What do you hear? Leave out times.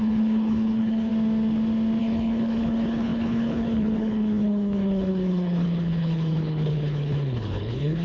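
A vehicle's engine under way on a race circuit, its note rising and falling with speed.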